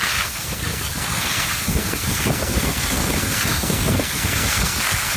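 Wind buffeting a phone microphone while skiing, a steady low rumble, with the hiss of skis sliding over packed snow swelling and fading every second or so.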